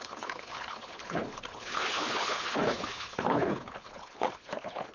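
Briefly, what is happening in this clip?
Water splashing and trickling in several spells separated by quieter stretches.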